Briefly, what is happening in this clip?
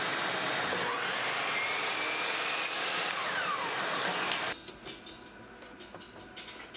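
Miter saw cutting a wooden wall plank, with its dust-extraction vacuum running.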